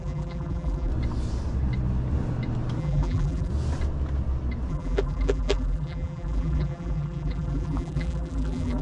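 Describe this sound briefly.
Iveco HGV heard from inside its cab while driving: a steady low drone of diesel engine and road noise, its pitch shifting now and then.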